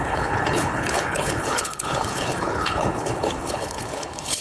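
Goats chewing and tearing leafy greens from a hand close up: scattered crunching clicks over a steady rustling noise.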